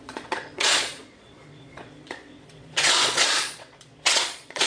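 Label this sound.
pump shotgun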